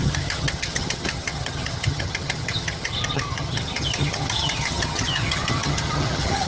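A fast, even series of sharp ticks, about six a second, that stops near the end, with a few short bird chirps in the middle and a couple of low thumps near the start.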